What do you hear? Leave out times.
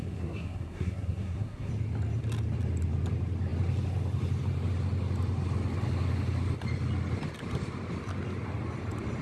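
Container freight train's wagons rolling past on a viaduct, with a steady rumble of wheels on rail.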